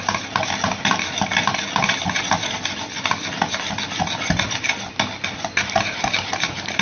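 Wire balloon whisk beating a thick mixture of butter, sugar, eggs and condensed milk in a bowl: a run of quick scraping strokes with light clicks of the wires against the bowl.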